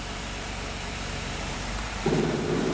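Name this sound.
wheel loader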